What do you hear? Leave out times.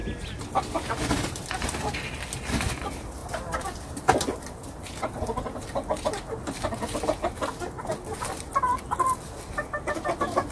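Chickens clucking.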